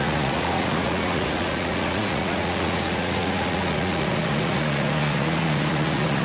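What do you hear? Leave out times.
Tractor engine running steadily as it tows a passenger trailer up a lane, heard from the trailer.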